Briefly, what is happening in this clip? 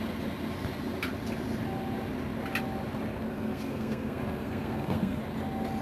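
Mercedes-Benz Citaro facelift city bus's diesel engine running steadily.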